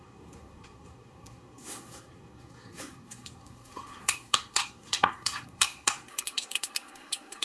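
A metal fork clinking and scraping against a ceramic bowl as it mashes avocado with beans. After a couple of single knocks, the clinks come fast and sharp from about four seconds in.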